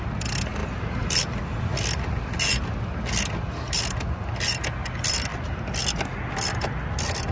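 Ratchet wrench being worked in short strokes, a quick burst of clicks on each return stroke, roughly one and a half a second, over a steady low rumble.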